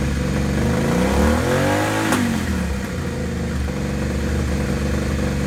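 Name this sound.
motorcycle engine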